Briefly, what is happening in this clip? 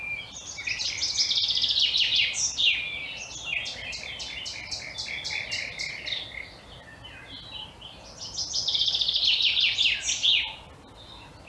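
Small songbirds singing in bursts of fast, twittering phrases.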